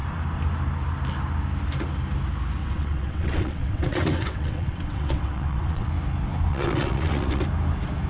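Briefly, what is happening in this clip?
Wire-mesh rabbit cage rattling and clicking as the young rabbits inside move about.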